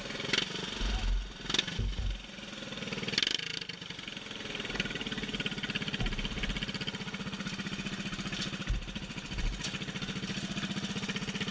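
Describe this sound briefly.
Governed GP-class racing lawn mower engine running steadily at one even pitch, with scattered low thumps and a few sharp knocks.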